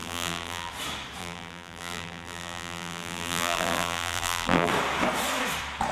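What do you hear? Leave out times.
Radio-controlled monster truck driving and tumbling on a concrete floor, with knocks early on.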